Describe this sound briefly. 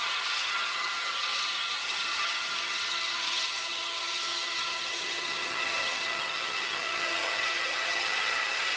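Airbus A320neo's Pratt & Whitney PW1100G geared turbofans at taxi thrust, a steady whine made of several high tones over a jet hiss.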